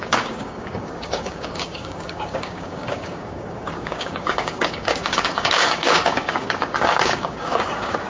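Crinkling and crackling of a freeze-dried food pouch being handled and opened, in short bursts, loudest about five to seven seconds in.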